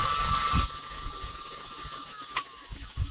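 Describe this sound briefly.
Prestige 550-watt mixer grinder's motor running with no jar fitted, a steady high whine with hiss, freshly repaired with new carbon brushes and rotary switch.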